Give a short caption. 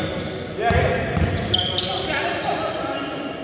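Basketball bouncing on a hardwood gym floor during a pickup game, with players' indistinct shouts, all echoing in a large indoor hall.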